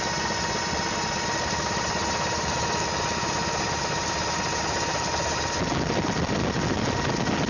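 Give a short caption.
Helicopter engine and rotor noise as heard from aboard the helicopter.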